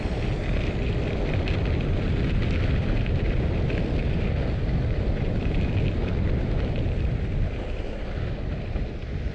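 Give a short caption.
Wind rushing over the microphone and skis scraping and chattering over icy hardpacked snow during a fast descent.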